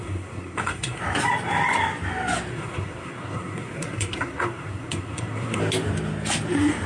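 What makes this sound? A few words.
rooster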